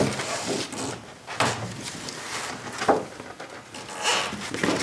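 A sheet of printing paper being peeled off an inked woodcut block and lifted away, crackling and rustling in several short swells as it comes free.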